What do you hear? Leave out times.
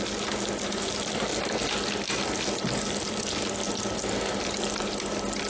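Hot toffee syrup of maple syrup, cream and sugar, just cooked to the hard-ball stage, pouring from a saucepan into a paper-lined foil pan.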